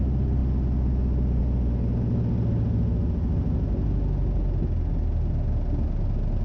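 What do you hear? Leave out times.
The 180 hp Lycoming O-360 four-cylinder engine and propeller of a Vans RV-6A, heard in the cockpit and running steadily on final approach.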